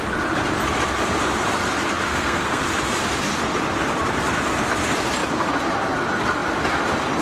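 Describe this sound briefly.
Freight train cars, boxcars and tank cars, rolling past with their wheels clacking steadily over the rail joints.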